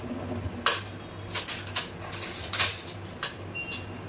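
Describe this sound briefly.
Ceramic plates and a wooden spatula knocking and scraping while rice is spooned and arranged on a plate, in a dozen or so short clatters.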